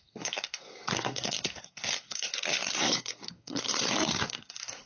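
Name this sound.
packaging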